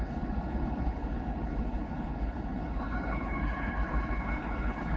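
A distant train approaching, with a steady low rumble. About halfway through, a high squeal made of several steady tones sets in and holds.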